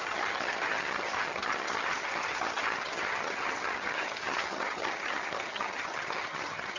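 Audience applauding steadily, with individual hand claps distinct in the sound.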